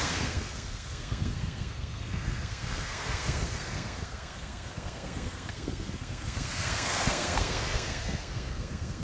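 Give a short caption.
Small surf breaking and washing up a sandy beach, swelling louder now and then, with wind buffeting the microphone.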